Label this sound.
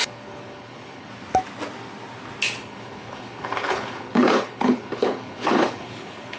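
vacuum cleaner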